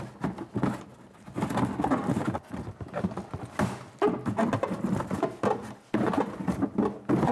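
Hands scratching and tearing at the packing tape on a cardboard box, with thumps of the box and wordless straining grunts.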